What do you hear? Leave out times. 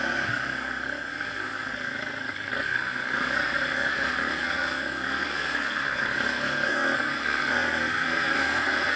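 Off-road vehicle engine running hard on a dirt trail.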